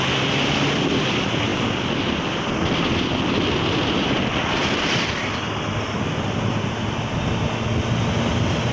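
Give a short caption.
Vehicle engine running while driving up a mountain road, heard under heavy wind rushing on the microphone.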